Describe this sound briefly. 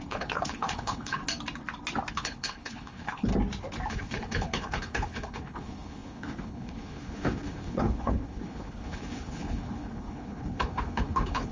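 Cookware and kitchen utensils clattering and knocking at a gas stove, with several sharp knocks and runs of quick, rapid taps.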